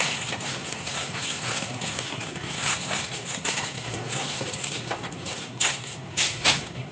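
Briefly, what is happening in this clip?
Aluminium foil crinkling and rustling as it is folded around a rack of pork ribs on a metal baking tray, with light clinks and scrapes of a spoon and the tray.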